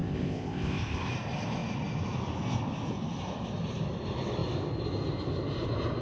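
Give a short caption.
Twin jet engines of a Boeing 757 freighter at takeoff power as it lifts off and climbs away, a loud, steady rush.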